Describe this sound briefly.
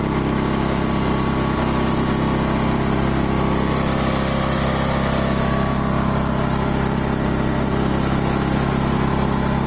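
An MTD ride-on mower's small petrol engine runs steadily while the mower drives along. Its drive is coupled straight to the engine because the clutch is not connected.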